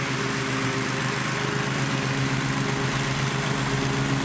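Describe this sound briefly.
Zero-turn riding lawn mower engine running at a steady speed while the mower cuts grass.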